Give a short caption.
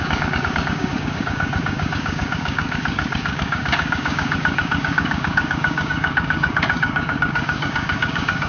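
Kubota ZT140 single-cylinder diesel engine of a two-wheel walking tractor, running steadily under load while it pulls a disc plough, with a fast, even chugging beat.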